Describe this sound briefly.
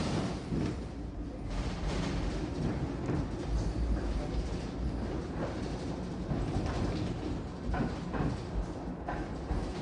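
Ride noise inside a V3A-93 articulated tram running along a street track: steady wheel and running noise with irregular knocks and clatter from the wheels and car body.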